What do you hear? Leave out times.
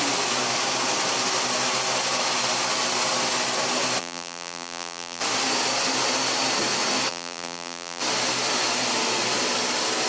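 Parrot AR.Drone 2.0 quadcopter in flight: its four electric motors and propellers give off a steady whirring whine, a few thin high tones over a rushing noise, holding an even level throughout.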